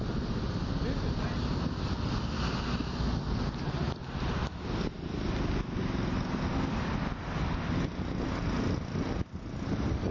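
Road traffic on a busy street: cars and vans going by in a steady stream, with wind buffeting the microphone.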